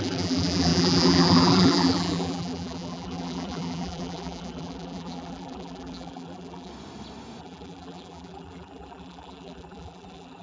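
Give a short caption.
Diesel multiple unit of Regio-Shuttle type (DB Class 650) running past close by, its engine and transmission whine rising in pitch as it picks up speed.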